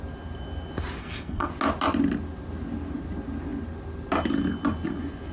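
Plastic fidget spinner clicking and knocking against a wooden tabletop as it is handled and set down: a cluster of sharp knocks about a second in, and another just past four seconds.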